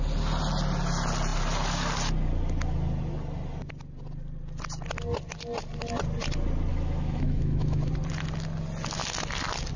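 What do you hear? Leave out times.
A car idling with a low steady hum while its tyre slowly rolls over packaged snacks and drink cartons, crushing them. Repeated crackling, crunching and scraping of packaging and food come from under the tyre, with abrupt cuts between one item and the next.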